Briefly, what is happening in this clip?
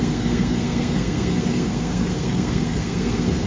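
Steady hum and hiss of a saltwater reef aquarium's pumps and circulating water, an even running sound with no breaks.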